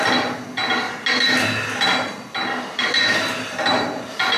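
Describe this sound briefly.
Cable machine worked through repeated reps.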